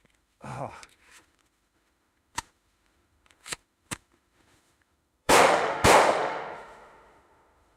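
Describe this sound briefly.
Caracal F 9mm pistol firing: one shot.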